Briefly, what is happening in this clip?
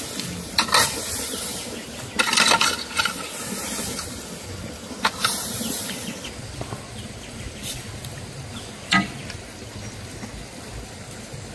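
A hoe chopping into dry soil and grass mulch.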